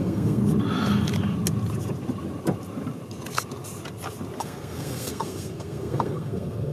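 Skoda Superb's TSI petrol engine running with a steady low rumble that eases slightly a few seconds in, with a scatter of light clicks and knocks over it.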